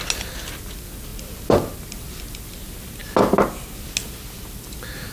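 Wooden spoon knocking against a glass bowl as chicken salad is scraped out onto a platter: a few soft clicks, one sharp knock nearly one and a half seconds in, then two more close together about halfway through.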